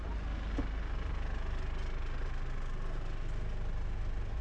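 A small ferry boat's engine running steadily, a deep, even engine sound heard from on board, getting a little louder about a second in.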